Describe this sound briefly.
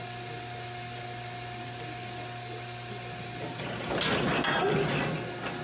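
Steady electrical hum during hot branding of a heifer with an electric branding iron.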